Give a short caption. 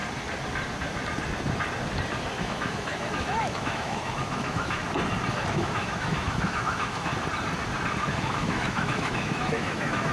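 Outdoor show-jumping arena ambience: indistinct distant voices over a steady background rumble, with the muffled hoofbeats of a horse cantering on sand footing.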